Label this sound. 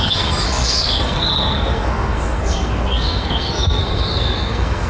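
bird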